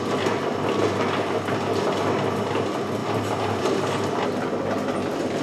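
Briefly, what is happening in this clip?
Egg-packing machinery running steadily: a continuous mechanical clatter with light clicks over a low hum.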